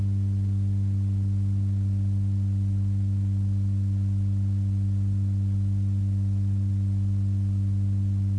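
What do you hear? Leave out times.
Loud, steady electrical hum: one low buzzing tone with evenly spaced overtones above it, holding constant without any change.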